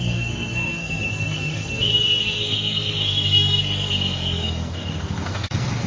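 A motor vehicle engine runs steadily under a high, steady alarm-like tone. The tone grows louder about one and a half seconds in and stops about four and a half seconds in. A single sharp click comes near the end.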